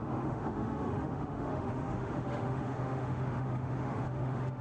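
Steady road and engine noise heard inside a moving car's cabin: a constant low drone under a hiss of tyre and wind noise.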